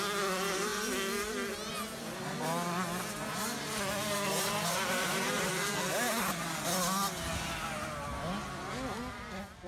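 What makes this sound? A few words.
motocross bike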